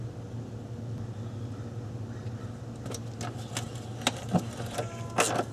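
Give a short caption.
Irregular clicks and metallic clinks of a ratchet and socket working the car battery's hold-down and terminal fasteners, some clinks ringing briefly, over a steady low hum.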